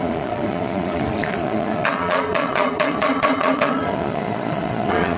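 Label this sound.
metal bowl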